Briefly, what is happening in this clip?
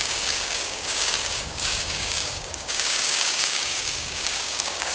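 Dead dry grass being pulled up and bunched by hand for a tinder bundle.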